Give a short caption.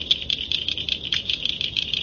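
Cricket frogs calling.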